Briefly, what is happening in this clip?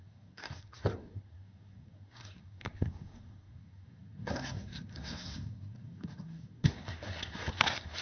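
A cardboard shipping box being opened by hand: packing tape torn, cardboard flaps and paper leaflets handled in scattered rustles and taps.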